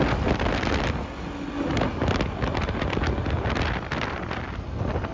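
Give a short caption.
Quad bike (ATV) engine running as it drives along, with wind buffeting the microphone.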